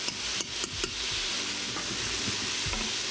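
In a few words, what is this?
frying vegetables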